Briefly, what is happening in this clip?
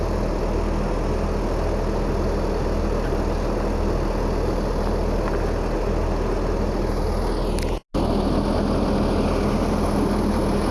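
Fendt 718 tractor's six-cylinder diesel engine running steadily with an even low hum.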